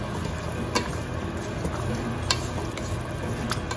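Wooden spatula stirring pork belly in a wok, with a few light clicks of wood against the pan over a faint steady low hum.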